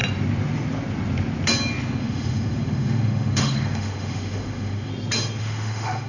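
Flat metal spatula stirring curry in a metal kadai, with three sharp clinks of the spatula against the pan about two seconds apart over a steady low hum.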